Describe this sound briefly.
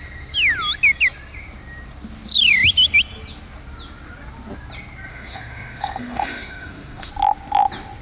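Tropical forest wildlife: a steady high insect drone.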